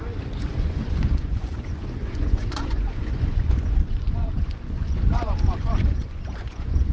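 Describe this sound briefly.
Steady wind buffeting the microphone with a deep rumble, over the wash of choppy lake water against a rocky shore.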